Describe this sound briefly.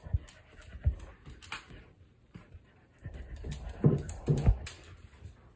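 Two dogs at play over a rope toy.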